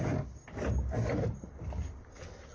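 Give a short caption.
Old boat steering cable being dragged out through the hull, scraping and knocking against the fiberglass and wood in irregular bursts.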